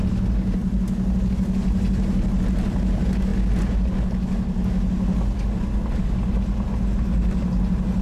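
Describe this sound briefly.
Car engine and road noise while driving.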